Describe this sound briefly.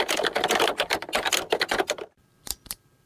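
Typing keystrokes.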